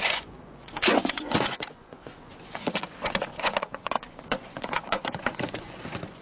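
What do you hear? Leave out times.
Corona Standard portable manual typewriter being typed on: quick runs of mechanical key and typebar clacks, with separate louder knocks from handling the machine and its case.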